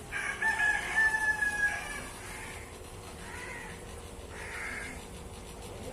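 A rooster crowing: one long call beginning about half a second in and lasting about a second and a half, followed by several shorter, fainter calls.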